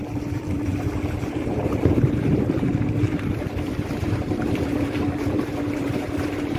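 Fishing boat's engine running steadily at sea, a constant hum over a low rumble.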